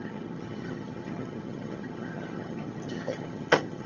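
Steady low hum of room background, with a faint click and then a single sharp click near the end.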